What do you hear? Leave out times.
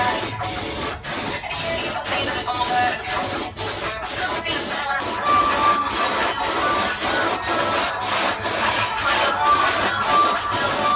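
Airbrush spraying yellow paint onto a bicycle fork.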